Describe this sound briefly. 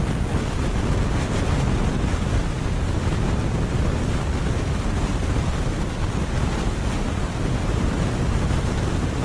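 Steady wind buffeting the microphone, a constant low rumble with a hiss above it.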